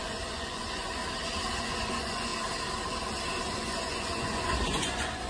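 Passenger coaches rolling slowly along the track: a steady rumble and hiss, growing louder with a brief clatter about five seconds in.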